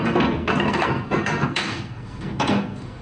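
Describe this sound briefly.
Motorcycle tie-down straps and their metal hooks and buckles being handled and pulled tight, with irregular clicks, knocks and short rattling bursts off the floor and walls of an enclosed trailer.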